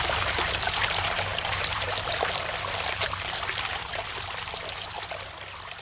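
Water from two rippled ceramic bubbler fountains, trickling and splashing steadily down their sides onto rocks, fading out gradually.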